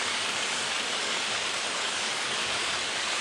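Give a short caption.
Small waterfall cascading over rock ledges into a shallow pool, its rush of water steady and unbroken.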